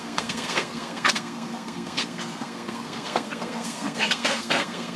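Rustling and scraping from handling a packed suitcase and its contents, in short irregular bursts over a steady low hum.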